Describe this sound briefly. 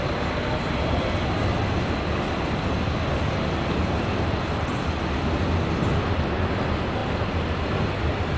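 NJ Transit Hudson-Bergen Light Rail car (Kinki Sharyo light rail vehicle) running into the station platform.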